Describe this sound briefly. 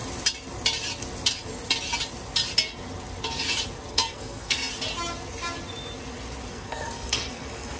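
Chicken pieces frying in hot oil in a steel wok, with a steady sizzle.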